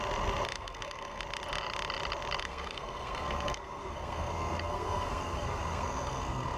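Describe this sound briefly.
City road traffic: cars and a bus running in the lanes alongside, over steady noise from riding along the bike lane.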